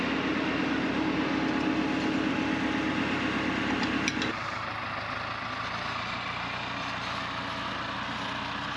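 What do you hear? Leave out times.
Farm tractor engine running at a steady speed while towing a grain auger.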